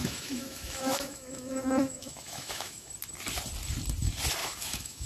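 A fly buzzing close by for about two seconds near the start, over soft crackling and rustling of dry soil, roots and sweet potato leaves being pulled and handled.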